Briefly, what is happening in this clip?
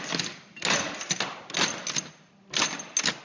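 Magazine loader clicking as cartridges are fed from a linked ammunition belt into the magazine.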